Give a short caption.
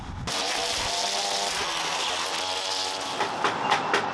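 Steady mechanical work noise with some indistinct pitched sound.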